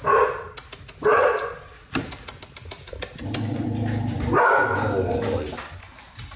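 A dog barks three times: twice about a second apart at the start, then once more about two-thirds of the way through.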